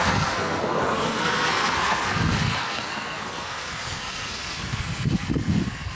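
Wind buffeting the camera's microphone as a steady rushing hiss, with a few low thumps: one about half a second in, one about two and a half seconds in, and several close together near the end.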